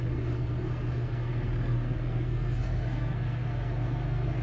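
Tractor engine running steadily with a constant low hum, heard from the operator's seat while the tractor creeps forward pushing a loader-mounted snow-plow blade.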